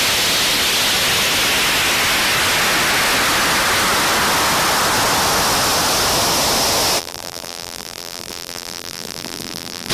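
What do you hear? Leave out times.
Loud, steady rush of air over a rocket-mounted camera's microphone as a high-power rocket climbs at high speed.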